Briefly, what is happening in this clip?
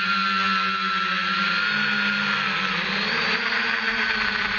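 F550 hexacopter's six electric motors and propellers running in flight, a steady drone with a high whine whose pitch wavers up and down as the throttle changes, heard from a camera mounted on the frame.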